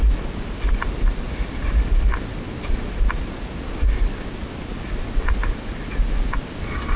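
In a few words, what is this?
footsteps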